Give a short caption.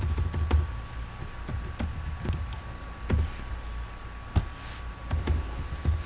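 Typing on a computer keyboard: irregular single keystrokes with short pauses between them, as values in a line of text are deleted and retyped.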